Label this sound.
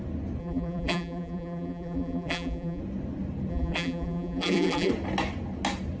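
metronome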